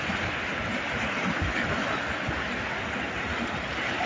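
Fast-flowing floodwater rushing and swirling past a bridge pier: a steady, even rush with an uneven low rumble underneath.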